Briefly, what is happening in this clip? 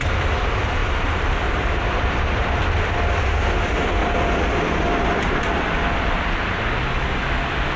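Boeing 777-300ER's twin GE90-115B turbofans at takeoff thrust during the takeoff roll: a loud, steady jet noise, heaviest in the low end, that slowly fades as the airliner accelerates away down the runway.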